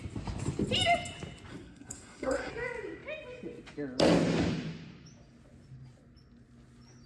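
A dog agility teeter (seesaw) board banging down onto the ground about four seconds in as the dog rides it down: one loud bang with a ringing tail. Before it, a person's voice is heard.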